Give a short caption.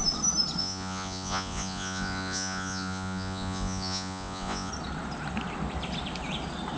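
Bush ambience: scattered high bird chirps and calls over a faint steady background.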